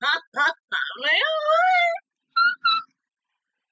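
A woman laughing excitedly in a few quick bursts, then letting out a long, high, wavering squeal and two short squeaks, which stop about three seconds in.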